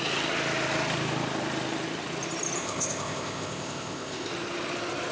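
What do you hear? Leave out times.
A small motorbike engine idling steadily.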